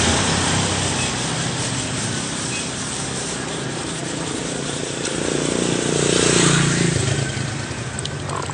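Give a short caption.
Sandpaper on a hand block rubbing over body filler on a car bumper: a scratchy rubbing at the repair, coarse 100-grit paper cutting the filler down.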